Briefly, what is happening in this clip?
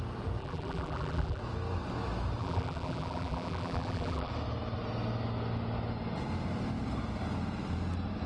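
Valmet farm tractor's diesel engine running hard and steady under heavy load as it drags a weight-transfer sled on a tractor-pulling track.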